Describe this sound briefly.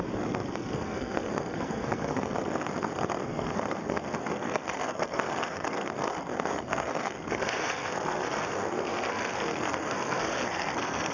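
Onboard sound of an FPV Raptor RC plane in flight: wind rushing over the camera with the electric motor and pusher propeller running.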